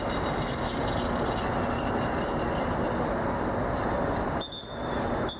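Loud, steady city street din with a faint high whine, dropping out abruptly twice near the end.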